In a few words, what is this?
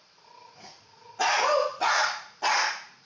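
dog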